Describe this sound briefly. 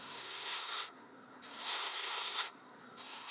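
Detail gouge cutting a spinning maple pepper mill blank on a Jet wood lathe.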